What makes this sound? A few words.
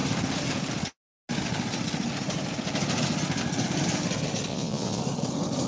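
engine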